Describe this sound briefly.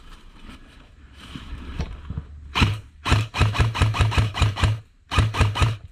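Airsoft rifle firing in bursts: one long rapid string.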